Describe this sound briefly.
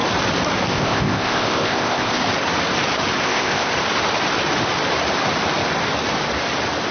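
White-water river rapids rushing over boulders, a steady, loud sound of churning water.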